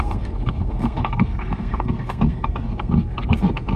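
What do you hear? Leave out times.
Irregular clicks and hollow knocks of tools and hands working on car interior plastic trim.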